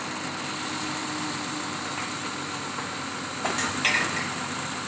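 A diesel engine idling steadily, with a few sharp clinks a little past the middle.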